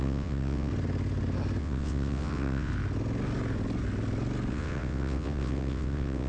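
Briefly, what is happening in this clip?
Honda Africa Twin CRF1100 DCT's parallel-twin engine running steadily at low revs while the bike is ridden off-road, with repeated knocks and clatter from the rough ground.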